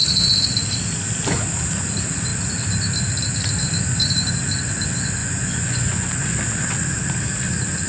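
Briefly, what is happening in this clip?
Steady, high-pitched chirring of night crickets and insects.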